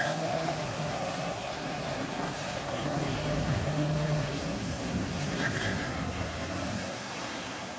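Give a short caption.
Water hissing hard from the spray heads of a water truck over its running International DT466 MaxxForce diesel engine, with a steady whine; the sound slowly fades as the truck drives away.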